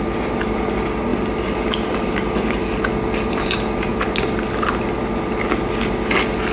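A person chewing food close to the microphone: soft, irregular mouth clicks and small crunches that come more often near the end. A steady low hum runs underneath.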